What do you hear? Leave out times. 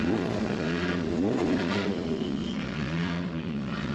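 Tyrrell Formula 1 car's Cosworth DFV V8 running at a lumpy idle.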